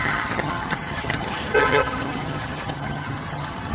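A vehicle horn sounds two short toots in quick succession a little under two seconds in, over steady street noise.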